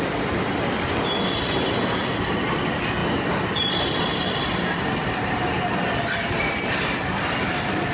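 Electric passenger train rumbling along a station platform, with two brief high-pitched wheel squeals in the first half and a faint falling tone near the end.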